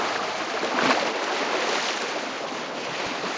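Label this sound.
waves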